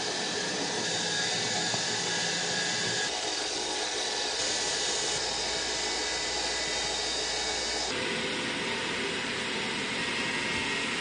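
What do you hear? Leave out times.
Tools scraping and cutting grooves into a wooden axe handle.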